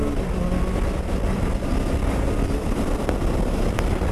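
Triumph Street Triple 765 RS's inline three-cylinder engine running steadily at speed, mixed with wind rush on the microphone. Two faint clicks come near the end.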